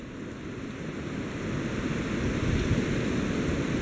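Strong wind rushing through bare tree branches, with wind buffeting the microphone; it builds over the first second or so, then holds steady.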